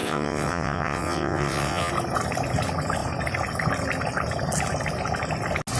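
Thick coconut-milk sambal bubbling at a boil in a wok, a steady scatter of small pops as the sauce reduces. The sound drops out for an instant near the end.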